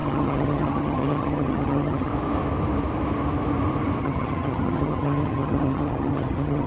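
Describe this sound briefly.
MTR M-Train running between stations on the Kwun Tong line, heard from inside the car.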